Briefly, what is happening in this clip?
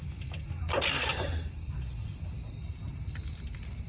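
Hand socket ratchet clicking in three short bursts as it is swung back between pulls, snugging up a differential drop-kit mount bolt.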